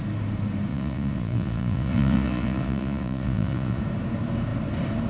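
Steady low rumble with a constant low hum on a deep-level London Underground platform, holding level throughout.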